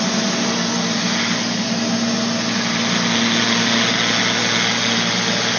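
Neato Robotics robot vacuum running as it drives across a hardwood floor: a steady motor hum with a whine and a hiss, at an even level.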